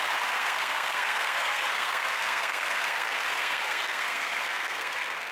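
Crowd applauding, a dense steady clapping that slowly fades out.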